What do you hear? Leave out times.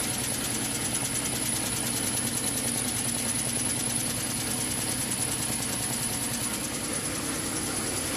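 Five-lane N-fold (Z-fold) hand towel folding machine running at production speed: a steady mechanical hum with a low drone and a faint high whine.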